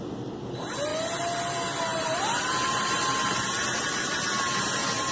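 Cordless drill whining as it bores a pilot hole through a thin palm-frond stick. It starts about a second in, climbs in pitch, steps up to a higher speed about halfway, holds steady, then cuts off suddenly.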